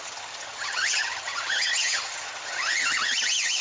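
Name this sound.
RC car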